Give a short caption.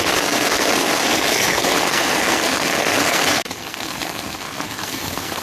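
Steady rain falling on a OneTigris Cosmitto tent.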